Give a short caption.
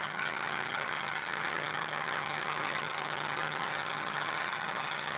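Small electric motors of a homemade model combine harvester running steadily, turning its reel and cutter through a belt and pulley.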